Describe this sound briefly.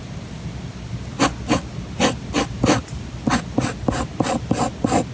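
Wooden graphite pencil sketching on paper, going over the outline of a circle.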